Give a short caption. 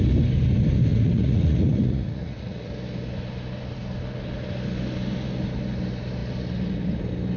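Distant tractor's diesel engine running steadily under load while plowing, a low even drone.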